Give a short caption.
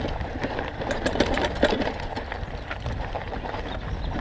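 Mountain bike riding fast down a stony dirt trail: wind rushes over the microphone, the tyres run over loose stones, and the bike rattles and clatters over the bumps.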